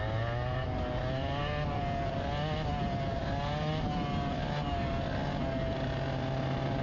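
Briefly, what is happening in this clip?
Direct-drive dirt kart engine heard from on board at full throttle around a dirt track, its revs tied to road speed.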